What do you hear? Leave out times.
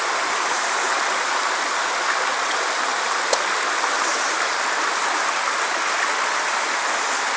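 Shallow mountain stream running steadily over stones.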